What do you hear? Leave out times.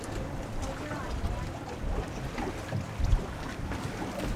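Wind buffeting the microphone in irregular gusts over a steady outdoor hiss.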